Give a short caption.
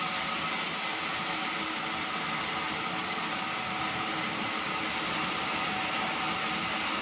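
Sawmill band saw running steadily, a dense mechanical noise with steady tones, with a few sharp knocks of timber being handled.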